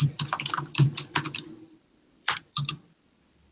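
Typing on a computer keyboard: a quick run of keystrokes for about two seconds, then a few more keystrokes a second later.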